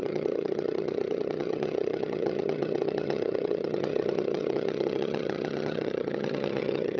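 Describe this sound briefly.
Stihl 090 chainsaw's big two-stroke engine idling steadily while the saw rests on the ground.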